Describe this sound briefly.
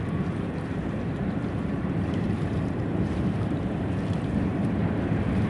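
Marine diesel engines of harbour tugs pushing a large bulk carrier: a steady low drone, with wind on the microphone.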